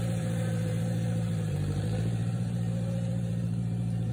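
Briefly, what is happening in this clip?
International Harvester 544 tractor's engine running steadily while tilling, its pitch sagging briefly a few times as it takes load.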